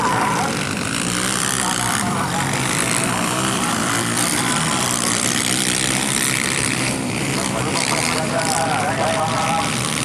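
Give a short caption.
Several motocross dirt bikes racing, their engines revving with pitch rising and falling again and again as the riders open and close the throttle.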